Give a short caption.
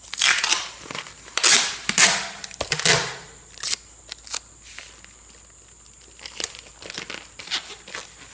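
Clear packing tape and the parcel's plastic wrap crinkling and rustling under hands as the tape is stuck down and smoothed over an address label.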